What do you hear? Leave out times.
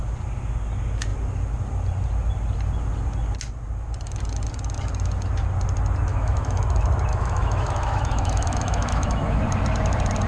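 Outdoor background with a steady low rumble.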